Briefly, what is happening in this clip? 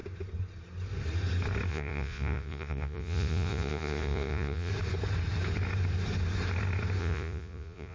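Jeep Cherokee XJ heard from underneath the chassis, its engine and drivetrain pulling in several long surges with quieter spells between as it crawls a rough trail. Scattered knocks and clatter ride over the low rumble.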